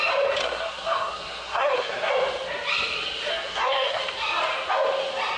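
Dog whining and yelping excitedly while jumping up to greet a man: a string of loud cries that fall in pitch, one every half second to second or so.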